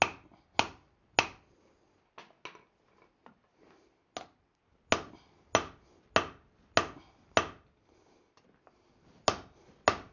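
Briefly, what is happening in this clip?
Hand hammer forging red-hot axe steel on an anvil.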